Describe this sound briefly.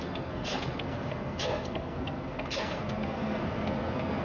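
Volvo semi-truck engine running low and steady, heard from inside the cab as the truck creeps and turns.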